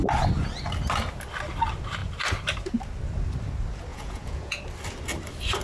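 Thin plastic drink bottle and plastic bottle-cap wheels being handled and pushed onto wooden skewer axles: a scattered series of light clicks, taps and crinkles of plastic.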